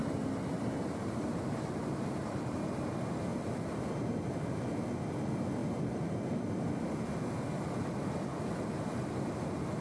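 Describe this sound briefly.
Electric motor and propeller of a ParkZone RC Spitfire model in flight, picked up by its onboard camera: a steady whine over rushing air.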